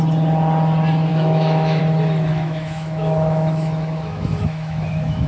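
An engine running steadily with a constant low hum, and a few low bumps on the microphone near the end.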